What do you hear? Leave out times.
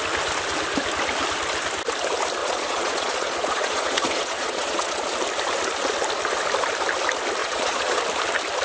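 Shallow rocky stream rushing over stones: a steady, even rush of flowing water.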